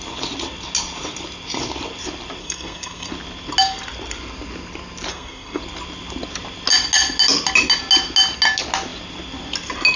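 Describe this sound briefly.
Metal spoons and forks clinking and scraping against ceramic rice bowls and a plate as people eat.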